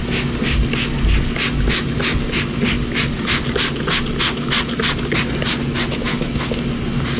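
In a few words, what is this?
scratching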